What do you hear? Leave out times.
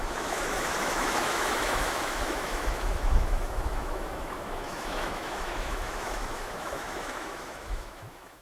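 Sea waves washing on a shore, swelling and falling back.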